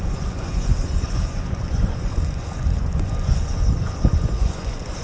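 Wind buffeting the microphone, a steady uneven low rumble, while the kayak is out on open water.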